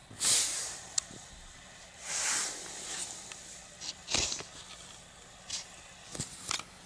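A cat nuzzling and head-butting against the camera at close range: about four short hissing, scratchy rushes of fur and breath against the microphone, with a few small knocks in between.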